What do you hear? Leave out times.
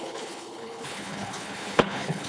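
Woodworking machinery running steadily.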